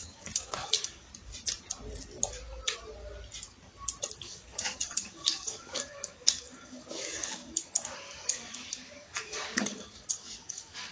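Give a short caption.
A person eating with her hand: chewing and many small wet mouth clicks and smacks, with fingers squishing and mixing rice and dal on a plate.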